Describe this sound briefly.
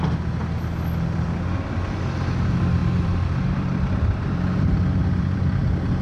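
MAN eight-wheel tipper truck's diesel engine running as it drives on a gravel haul road, its low engine note stepping up and down.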